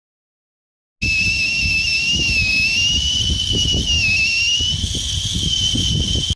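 Stainless steel whistling kettle on a campfire whistling at the boil: one steady high whistle that wavers slightly in pitch, over a low rumble. It starts about a second in and cuts off abruptly near the end.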